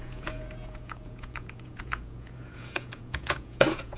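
Typing on a computer keyboard: a run of irregular key clicks, with the loudest click near the end.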